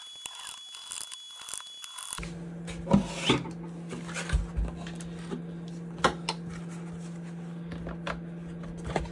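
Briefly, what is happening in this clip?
Plastic trim of a 2024 Subaru Crosstrek centre console being handled and pressed together: rustling.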